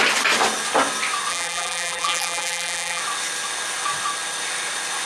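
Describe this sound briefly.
A few scattered knocks and taps as a restored hammer with a polished steel head is handled.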